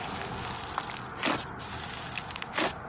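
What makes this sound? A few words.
slime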